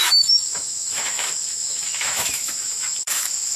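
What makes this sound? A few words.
insects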